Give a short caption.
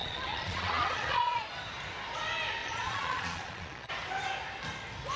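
Volleyball rally on a hardwood gym court.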